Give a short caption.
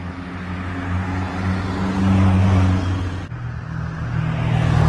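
Motor vehicles passing close by on a road.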